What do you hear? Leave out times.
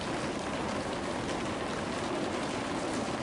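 Steady rain falling on a wet parking lot and parked cars.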